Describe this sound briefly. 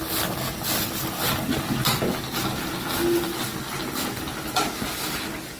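Cucumber leaves being pushed and stirred by hand in a metal pot on a gas stove: scattered sharp knocks and clinks against the pot over a steady hiss.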